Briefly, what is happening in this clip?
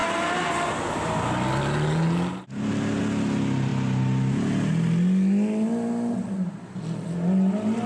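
Supercar engines revved hard in a run of short clips, the pitch climbing and falling over and over, with four abrupt cuts between clips; among them a Lamborghini Aventador's V12 blipped and revved.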